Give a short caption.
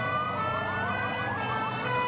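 Sirens of airport fire-rescue trucks wailing together, several tones rising and falling slowly out of step with one another, over the steady hum of the trucks' engines.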